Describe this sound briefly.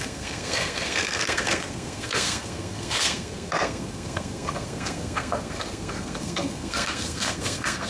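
A wood screw being turned in by hand with a screwdriver into reclaimed elm: a run of faint ticks and clicks.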